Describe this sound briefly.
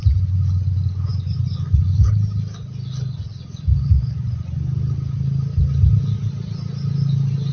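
Insects droning in a steady high buzz over a low rumble.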